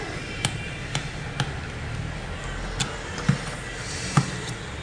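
Light, irregular clicks and taps of an Aspera F28 flip phone's plastic housing being handled and pressed by hand, about six sharp clicks spread across a few seconds.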